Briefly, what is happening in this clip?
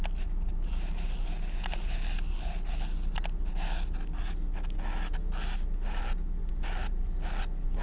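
Graphite pencil scratching across drawing paper in many short, irregular sketching strokes, over a steady low hum.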